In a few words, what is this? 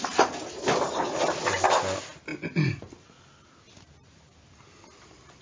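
plastic sheet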